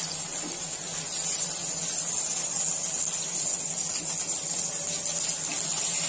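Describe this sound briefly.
Bombil (Bombay duck) fish sizzling steadily as they shallow-fry in hot oil in a pan, with a couple of faint spatula knocks against the pan.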